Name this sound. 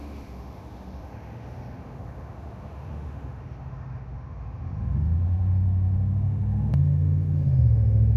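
traffic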